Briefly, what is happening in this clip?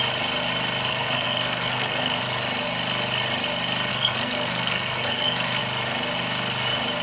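Electric vibrating base under a wooden resin mould, running with a loud, steady buzz and rattle as it shakes freshly poured polyester resin to lift the air bubbles out.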